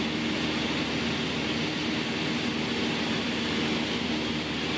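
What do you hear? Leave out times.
Twin piston engines and propellers of a light multi-engine aircraft droning steadily, heard inside the cabin, with a steady high whine over the low engine hum.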